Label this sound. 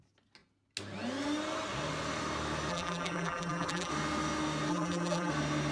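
vacuum cleaner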